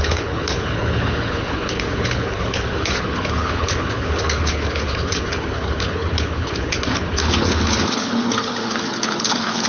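Fingers pressing and tearing thick, clay-like slime, making quick sticky crackles and clicks. About seven and a half seconds in, a low hum drops out and the crackles grow denser as a foamy slime is squeezed.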